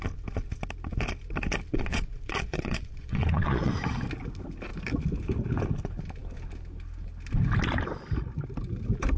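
Scuba diver's exhaled bubbles rushing from the regulator twice, about four seconds apart, over a steady low underwater rumble. Frequent sharp clicks and taps run through it.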